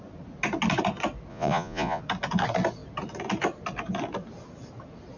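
Typing on a computer keyboard: quick irregular runs of keystrokes that stop about four and a half seconds in.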